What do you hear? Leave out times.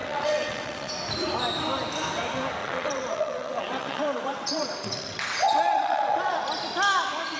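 Indoor basketball game on a hardwood court: a ball bouncing, sneakers squeaking and players calling out, all echoing in a large gym.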